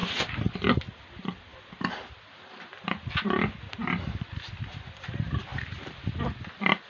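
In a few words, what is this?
pig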